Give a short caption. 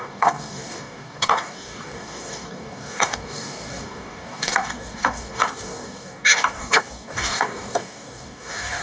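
Push broom's plastic head and wooden handle knocking and scraping on ceramic-tiled steps, with a yorkshire terrier puppy grabbing at it: irregular sharp knocks, some loud, with short swishes of the bristles between.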